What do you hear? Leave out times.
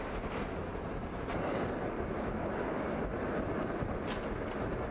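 New York City subway train running, heard from inside the car: a steady noise of the wheels on the track, with a few faint clicks.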